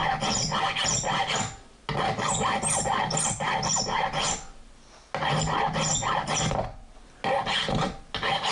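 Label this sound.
file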